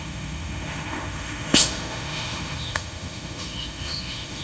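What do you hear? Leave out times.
Outdoor ambience with scattered faint bird chirps over a low steady rumble.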